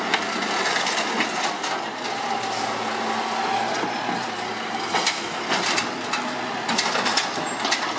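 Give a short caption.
Circa-2000 automated side-loading garbage truck working a row of yard-waste carts: the engine runs steadily under repeated clanks and knocks as the grabber arm grips, lifts and dumps the carts.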